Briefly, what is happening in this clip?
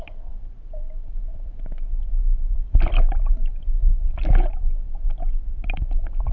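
Underwater sound picked up by a GoPro in its waterproof housing: water sloshing and gurgling over a steady low rumble, with many scattered knocks and clicks.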